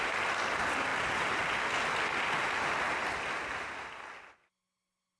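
Concert audience applauding, steady and then thinning slightly before cutting off abruptly to silence about four and a half seconds in.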